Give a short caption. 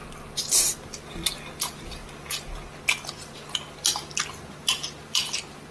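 Close-miked mouth sounds of a person chewing a forkful of seafood in sauce.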